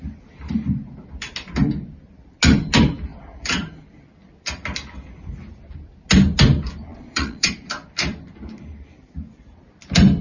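Click-type torque wrench ratcheting and clicking on the cylinder head bolts of a four-stroke kart engine, in short clusters of sharp clicks every second or two; the wrench's click marks the set torque of 37 N·m being reached.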